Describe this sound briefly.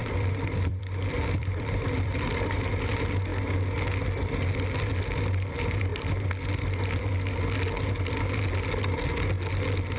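Loud, steady low rumble of wind and road vibration picked up by a seat-post-mounted GoPro Hero 2 on a moving bicycle, with the hiss of tyres on wet pavement.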